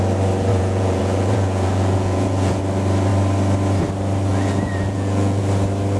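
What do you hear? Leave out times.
Speedboat engine running steadily at speed while towing, a constant drone with the rush of water from its wake.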